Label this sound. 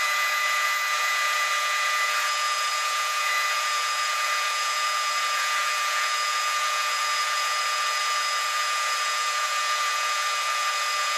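metal lathe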